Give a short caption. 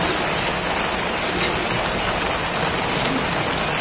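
Outdoor ambience.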